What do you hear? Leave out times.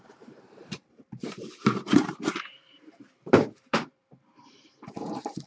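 Foil-wrapped trading card boxes being slid out of a cardboard shipping case and stacked on a desk: irregular rustling and scraping of cardboard and wrapping, with short knocks as the boxes are set down.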